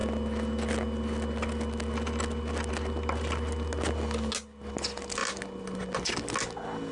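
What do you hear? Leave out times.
Airbrush spraying paint through a tape mask around a lure's eye: a string of short on-off hisses.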